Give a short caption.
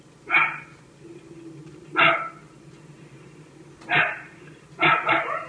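A dog barking repeatedly.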